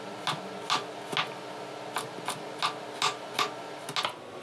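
Chef's knife dicing a carrot on a wooden cutting board: short, sharp chops as the blade cuts through and knocks the board, about a dozen at an uneven pace of two to three a second.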